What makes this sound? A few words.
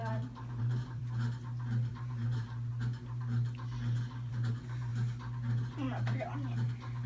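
dog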